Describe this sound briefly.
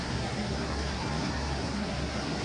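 Steady mechanical hum over an even rushing noise.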